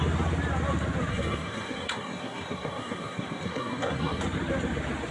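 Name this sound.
engine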